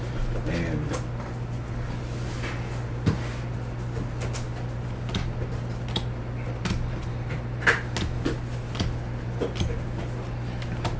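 2022 Topps Formula 1 trading cards being handled and flipped through one at a time from a freshly opened pack: light, scattered clicks and slides of card stock. A steady low hum runs underneath.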